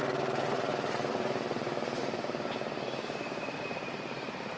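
An engine passing by and fading away, its low pulsing hum dropping steadily in level. A faint, thin, steady high tone comes in a little past halfway.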